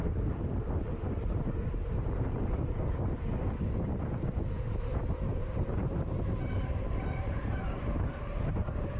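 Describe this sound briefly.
Steady loud wind buffeting the microphone of a chest-mounted camera on a bicycle ridden at speed, with continuous low riding rumble underneath.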